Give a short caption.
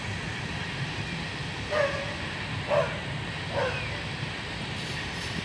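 Freight train of tank cars rolling past with a steady low rumble.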